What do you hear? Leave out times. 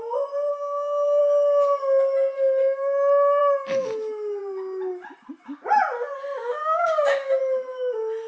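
Bernese mountain dog howling in long, drawn-out cries.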